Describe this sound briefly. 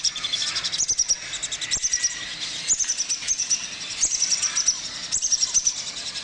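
Baby macaw chicks giving food-begging calls.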